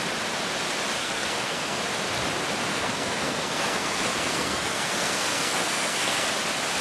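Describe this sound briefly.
Sea waves breaking and churning among coastal rocks: a loud, steady rush of surf with no pause between breakers.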